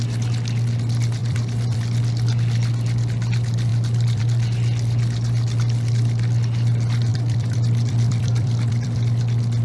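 Oil sloshing and churning inside a syringe shaken hard by hand, a dense stream of rapid small splashes with no break, over a steady low hum. The shaking whips the oil into many small bubbles to drive its dissolved gases out into the air space in the syringe.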